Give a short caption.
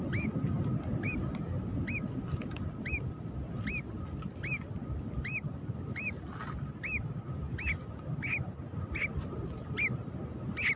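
Nightjar chick peeping.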